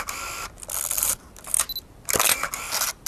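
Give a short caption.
Vintage film camera mechanisms worked close up: a string of sharp shutter and lever clicks at uneven spacing.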